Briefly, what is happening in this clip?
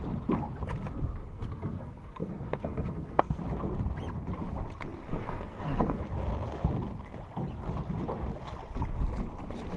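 Wind buffeting the microphone and water slapping against a small boat, with scattered sharp clicks and knocks from gear and fish being handled.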